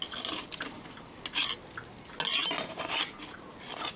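A metal knife and spatula scraping and clinking against a stainless steel frying pan while a slice of baked matzo brei is cut and lifted out. The sound comes in several short bursts, the longest and loudest about two and a half seconds in.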